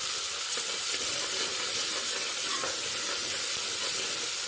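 Chopped onions and ginger-garlic paste sizzling in hot oil in an aluminium pressure cooker, stirred with a spoon against the pan. The onions are already lightly browned.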